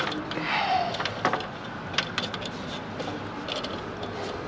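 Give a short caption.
Someone climbing an extension ladder: irregular knocks and clanks of shoes and hands on its metal rungs, over a steady background hiss.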